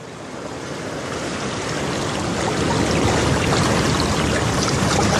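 Rushing water, like a stream or surf, fading in gradually from silence and growing steadily louder.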